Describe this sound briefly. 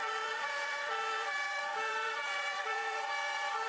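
Many fire engine sirens sounding together in a parade column, overlapping at different pitches.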